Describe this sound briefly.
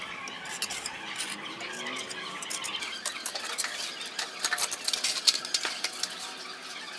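Steel mason's trowel scraping and tapping on clay bricks and wet mortar.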